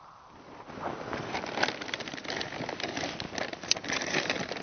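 Plastic bag of kindling wood crinkling and rustling as a hand rummages in it, starting about a second in, with many sharp crinkles and clicks.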